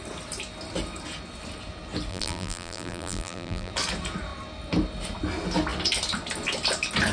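Water trickling and dripping from an opened central heating pipe at the wall, with faint clicks and rustles as hands work the pipe fitting.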